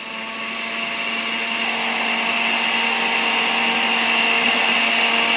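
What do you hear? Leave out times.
Electric centrifugal juicer running with a steady high whine while carrot and apple pieces are pushed down its feed chute against the spinning cutter.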